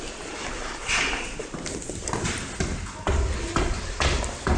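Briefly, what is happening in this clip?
Footsteps climbing stairs, an irregular run of thumps and knocks, with indistinct voices of people nearby.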